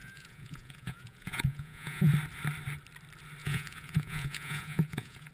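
Thuds and rustling from a walker's boots and clothing carried into a body-worn camera while walking through snow, with several sharper knocks about one and a half to five and a half seconds in.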